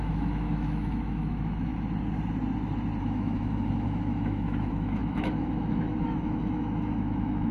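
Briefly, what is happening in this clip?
Diesel engine of a Hyundai crawler excavator running steadily under load as it digs mud and swings its bucket to load a trolley.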